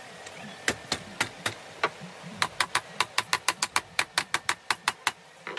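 Sharp plastic clicks and knocks as a baby tricycle's seat is worked into place by hand: a few separate clicks, then a quick even run of about five a second, and a softer knock near the end.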